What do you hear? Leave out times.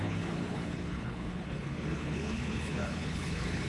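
Car engine and road noise heard from inside the cabin while driving steadily, the engine note shifting a few times.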